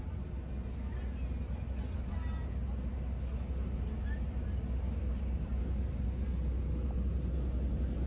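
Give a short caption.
Steady low rumble of a coach bus on the move, heard from inside the passenger cabin: engine and road drone.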